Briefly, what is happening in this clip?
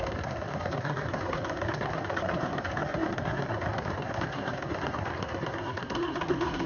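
Electric drill running at part speed, its trigger held partly in by a C-clamp, driving a homemade spray paint can shaker: a steady motor sound with a fast, even mechanical knocking as the can is shaken back and forth.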